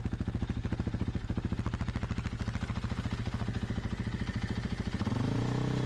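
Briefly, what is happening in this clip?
KTM 500 EXC-F single-cylinder four-stroke idling through an FMF 4.1 slip-on muffler with an even, steady beat.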